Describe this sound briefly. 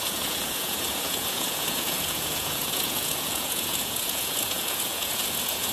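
Egg-and-cheese chaffle batter sizzling inside a closed Dash mini waffle maker: a faint, steady hiss as it steams, the stage where the chaffle puffs up inside.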